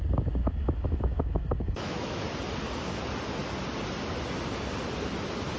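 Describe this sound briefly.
Wind buffeting the microphone with a low rumble and crackling.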